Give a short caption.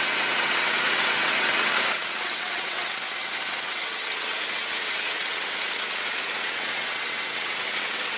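Wood-Mizer LT15 band sawmill's gasoline engine running steadily.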